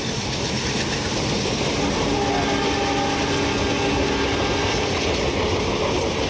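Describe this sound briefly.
ALCO WDM-3D diesel locomotive running through at full throttle with its express train.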